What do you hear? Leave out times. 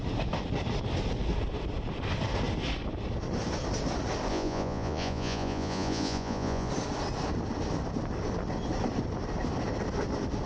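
Gowthami Express passenger train running on the track: a steady running noise with the wheels clicking over the rail joints.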